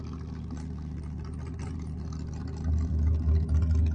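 Motorboat engines running at low speed, a steady low rumble that grows louder about three seconds in.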